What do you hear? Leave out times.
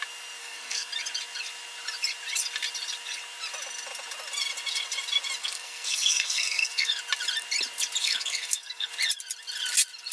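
Sock-covered covering iron rubbed and pressed over plastic covering film on a model airplane wing, with squeaky rubbing and crackling of plastic film.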